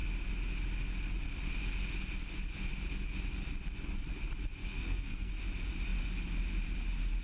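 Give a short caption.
Car driving steadily along a road: continuous engine and tyre noise with a heavy low rumble of wind on the outside-mounted camera.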